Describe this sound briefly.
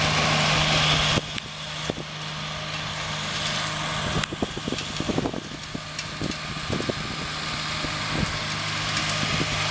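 Engine of a Toro front-deck ride-on mower running steadily while it mows, a constant hum.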